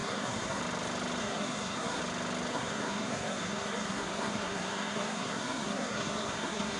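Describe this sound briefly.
Cine film projector running steadily: an even motor hum with the fast, regular chatter of the film moving through the gate, unchanged throughout.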